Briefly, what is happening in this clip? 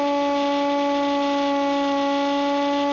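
Electric motor of a Hawk Sky foam model plane whining at a steady cruise throttle, heard through the onboard FPV audio link. It is one unchanging pitched hum with a hiss over it.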